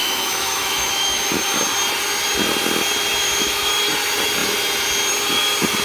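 Electric hand mixer running steadily, its beaters whisking two raw eggs in a plastic bowl: an even motor whine with soft, irregular knocks underneath.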